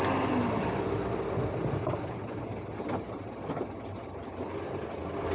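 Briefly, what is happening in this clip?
Engine and road noise of a dual mode vehicle (a bus converted to run on both rails and roads), heard from inside the cabin as it drives slowly in bus mode.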